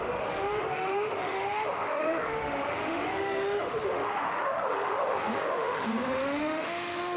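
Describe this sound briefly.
Drift car engines revving hard and up and down while the tyres spin and skid.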